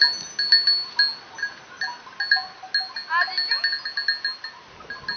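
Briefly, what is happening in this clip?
A flock of sheep and goats bleating faintly now and then.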